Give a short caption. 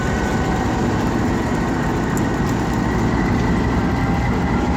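GE U20C diesel-electric locomotive running steadily under power as it pulls out, its engine drone loud and even.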